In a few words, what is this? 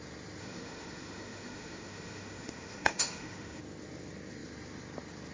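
cricket bat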